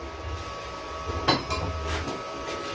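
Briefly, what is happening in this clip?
Metal hand tools clinking and knocking as they are hung on a pegboard and handled on a wooden workbench: about eight sharp knocks at irregular intervals, over a steady low hum.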